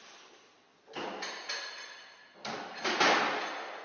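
Loaded barbell with 100 kg of plates being set back into the steel power rack: several metal clanks with ringing, the loudest about three seconds in.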